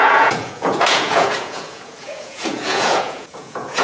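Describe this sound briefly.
Hands working on car parts: irregular rubbing, scraping and knocks.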